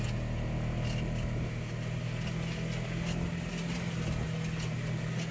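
Vehicle engine running steadily as it drives slowly over a rough, rocky wash, heard from inside the cab, with occasional knocks and rattles as it goes over bumps.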